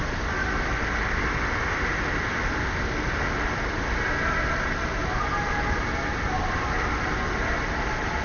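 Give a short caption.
Ice-rink ambience from youth hockey game footage: a steady, dull low hum with faint, indistinct voices from the stands and the ice now and then.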